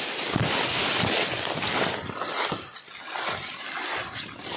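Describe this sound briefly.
Grass and fern fronds rustling and brushing close against a handheld phone as someone scrambles up through dense undergrowth, with a few sharp snaps and footfalls.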